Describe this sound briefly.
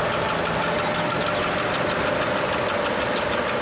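A 2006 Mitsubishi Lancer IX's 2.0-litre 16-valve inline-four idling steadily.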